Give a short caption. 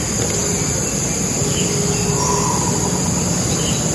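Forest ambience: a steady, high-pitched insect drone made of several constant tones.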